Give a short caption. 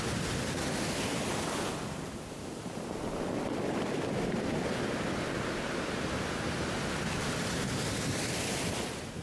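Gentle sea waves breaking and washing up a sandy beach.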